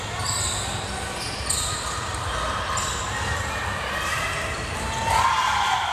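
Indoor volleyball rally on a hardwood gym court: sneakers squeaking on the floor and a sharp ball strike about one and a half seconds in. A loud falling shout from a player comes near the end, when the rally ends.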